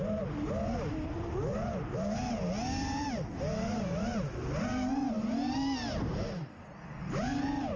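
FPV quadcopter's electric motors and propellers whining, the pitch swooping up and down over and over with the throttle. The sound drops away briefly about two-thirds in, then comes back.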